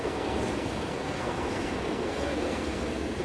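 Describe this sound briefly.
A loaded coal train's steel hopper cars rolling past: a steady rumble and clatter of wheels on the rails that keeps on without a break.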